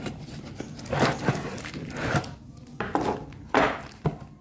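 Cardboard box and plastic wrapping rustling and scraping as a kitchen towel hanger is slid out, then a few sharp knocks as the wooden-rod hanger with its metal brackets is set down on a wooden table, the loudest about three-quarters of the way through.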